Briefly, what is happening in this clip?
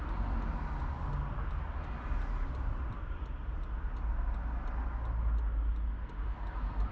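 Road traffic from a car waiting at an intersection: a steady low rumble, with vehicles passing by in swells.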